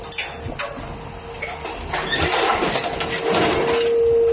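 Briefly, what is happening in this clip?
Hydraulic orange-peel grab on a scrap-handling machine clawing scrap metal out of a steel bin.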